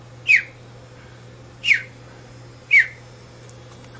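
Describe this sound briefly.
Cockatiels calling.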